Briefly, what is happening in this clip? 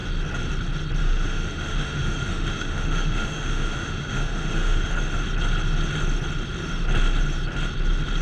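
A car driving at steady speed: continuous road and engine noise with a low rumble and a faint steady whine, picked up by an onboard camera.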